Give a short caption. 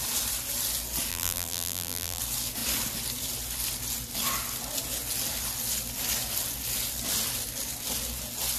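Gloved hands mixing cooked rice with crumbled seaweed and chopped vegetables in a stainless steel bowl: crackly rustling and squishing.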